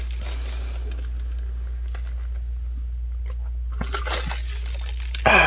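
A man drinking coffee from a glass: faint sips and swallows with a few light clicks, over a steady low hum. Near the end comes a short vocal sound.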